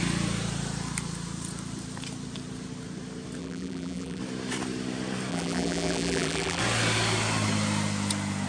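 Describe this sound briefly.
A motor vehicle's engine running steadily.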